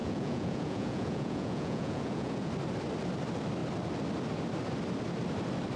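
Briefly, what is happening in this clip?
Ocean surf breaking on a sandy beach: a steady, even rush of noise without a clear wave-by-wave rise and fall.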